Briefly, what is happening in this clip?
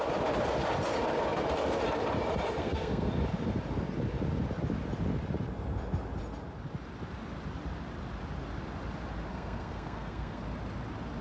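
Sydney Trains Tangara electric train passing over the railway viaduct.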